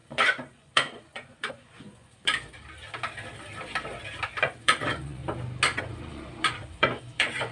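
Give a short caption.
A metal spoon scraping and tapping a nonstick frying pan as butter is stirred over the flame.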